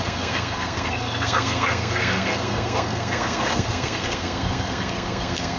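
Old English Sheepdogs, an adult and a puppy, play-fighting, with a few short yips and whimpers about one and a half to two seconds in and brief sharp sounds later on.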